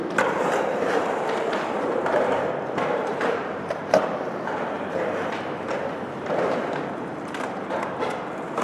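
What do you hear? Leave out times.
Skateboard wheels rolling over concrete with scattered clacks and knocks of boards on the ramp.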